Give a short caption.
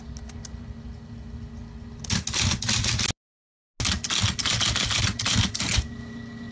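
IBM Correcting Selectric II typewriter, converted to a solenoid-driven serial printer, typing out a short line in a fast run of sharp clacks.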